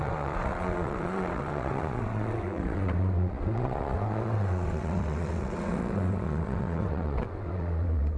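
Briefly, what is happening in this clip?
Off-road SUV's engine revving through deep snow, its pitch rising and falling again and again as the throttle is worked.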